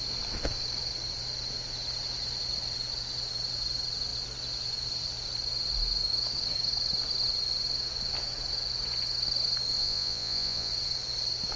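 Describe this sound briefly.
Night insects chirring in a steady, high-pitched chorus with a slight pulse, over a low steady hum.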